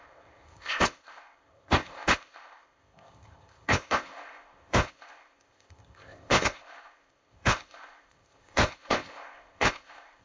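Semi-automatic pistol fired repeatedly, some sixteen shots at an unhurried, uneven pace, sometimes two in quick succession, each a sharp crack with a short echoing tail.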